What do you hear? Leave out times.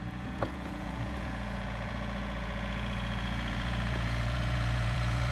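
Takeuchi TB153FR mini excavator's diesel engine running steadily, the note rising and falling as the machine tracks and works its boom and bucket.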